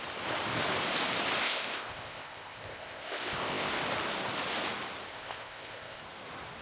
Heraklion Yacht Port, pier leading to the old armory - waves
waves blasting on huge rocks